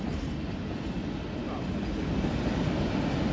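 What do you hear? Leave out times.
A long freight train of high-sided open freight wagons rolling past at steady speed: a continuous low rumble and rattle of wheels on rail.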